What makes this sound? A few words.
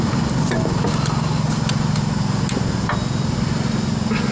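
hand tools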